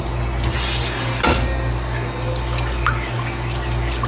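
A spoon stirring a thick cream sauce in a nonstick frying pan, with soft wet squishing. There is a sharp click about one and a half seconds in and a fainter one about three seconds in, over a low steady hum.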